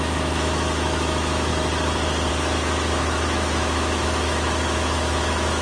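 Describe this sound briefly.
Fishing boat's diesel engine running steadily in the engine room, a loud, even low drone.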